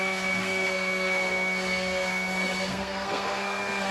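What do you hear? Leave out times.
Electric orbital sander with an 80-grit hook-and-loop sanding disc running steadily against carved wood: a steady motor hum over the rasp of the paper.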